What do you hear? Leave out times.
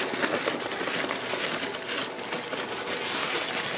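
Crinkling and rustling of a padded mailer and the small wrapped items inside it being handled, with scattered light clicks and taps.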